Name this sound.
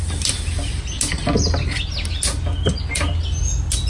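bean snapping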